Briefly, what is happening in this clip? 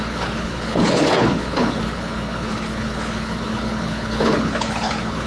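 Manure spreader apron chain clanking and rattling in irregular bursts as it is handled and drawn up under the spreader bed, over a steady low hum.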